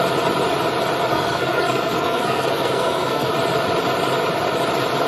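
Hose-fed gas torch burning steadily, a constant rushing noise from its flame.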